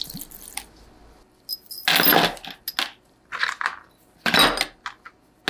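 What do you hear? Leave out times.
Airbrush spraying paint onto a metal part.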